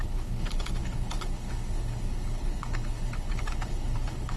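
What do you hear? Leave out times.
Typing on a computer keyboard, a login name and password being entered: short key clicks in uneven bursts.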